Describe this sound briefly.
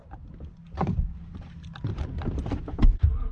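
Clicks and knocks.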